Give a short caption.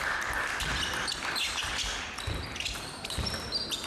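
Table tennis rallies: the ball clicking on the table and off the paddles in quick back-and-forth exchanges. More ball clicks come from neighbouring tables, echoing in a large sports hall.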